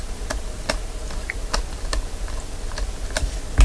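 Bowman Chrome baseball cards being thumbed off a stack one at a time, a short light click with each card, about two a second. Near the end comes one much louder thump.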